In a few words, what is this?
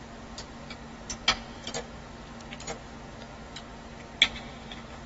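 computer keyboard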